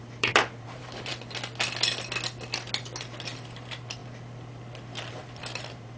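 Light crackling and clicking of a rolled paper flower being handled and pinched with tweezers, in scattered clusters, busiest in the middle.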